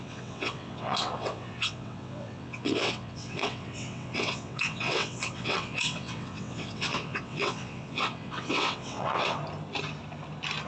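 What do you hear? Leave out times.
A person chewing a mouthful of noodles close to the microphone: a run of many short, irregular wet clicks and crunches.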